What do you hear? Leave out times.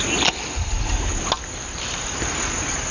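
A steady, high-pitched insect trill on one unbroken tone.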